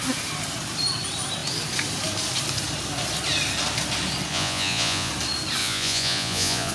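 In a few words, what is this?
animal call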